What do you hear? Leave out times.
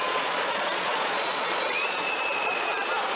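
A landslide: rock and earth pour down a steep hillside in a continuous rushing noise.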